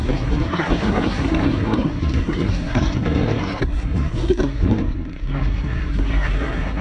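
Wind buffeting the microphone of a camera riding on a moving mountain bike, a heavy rumble with a steady run of rattles and knocks as the bike rolls over rough, rocky trail.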